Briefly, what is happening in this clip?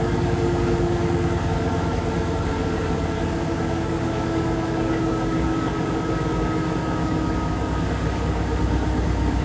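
Whirlpool FreshCare+ washing machine running.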